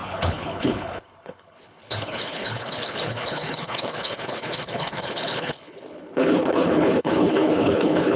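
Metal lathe drilling the crankshaft bore in a spinning model-engine crankcase block with a large twist drill fed from the tailstock. Three sharp knocks come first, then a hissing, fast-chattering cutting sound, and after a short break a steadier, lower running sound; each section starts and stops abruptly.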